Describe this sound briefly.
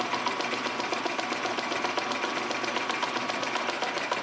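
Metal lathe running steadily with a fine, even mechanical whir while turning a pulley.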